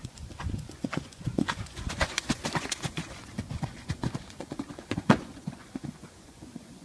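Hoofbeats of a pony ridden over a sand arena surface, a run of soft irregular thuds with one louder thud about four and a half seconds in, as it reaches and takes off at a show jump.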